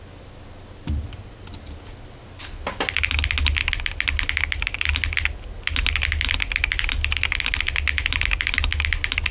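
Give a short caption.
Typing test on a custom Akko ACR75 v2 mechanical keyboard with an acrylic case, lubed Tecsee Blue Balloon linear switches and cherry-profile dye-sub PBT keycaps: fast runs of keystrokes with a clean, clacky sound.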